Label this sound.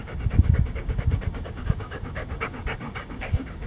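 dog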